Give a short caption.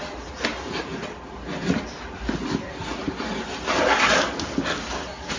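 Cardboard box scraping and rustling over the floor as a cat walks about with its head stuck inside it, with scattered light knocks.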